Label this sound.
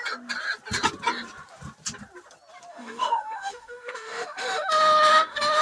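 chicken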